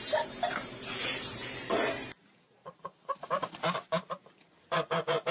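Domestic geese giving short, clipped calls, scattered at first and then in a quick run of about five a second near the end. Before them, in the first two seconds, comes a noisy stretch ending in a thud.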